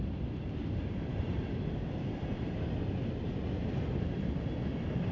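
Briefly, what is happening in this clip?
A freight train's cars, mostly empty open-top stone hoppers, rolling steadily past: continuous rumble of steel wheels on the rails.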